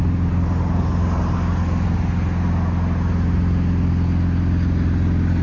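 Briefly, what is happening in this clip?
McLaren Artura's twin-turbo V6 idling steadily.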